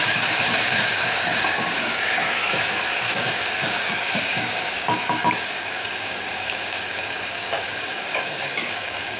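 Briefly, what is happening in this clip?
Chopped onion and tomato frying in oil in an open pressure cooker, a steady sizzle, while a wooden spatula stirs and knocks against the pot.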